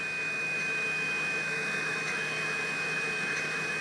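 Steady fan whir with a thin, constant high-pitched whine, from a power pack's built-in 12-volt-to-120-volt inverter running a load of about 290 watts off its battery.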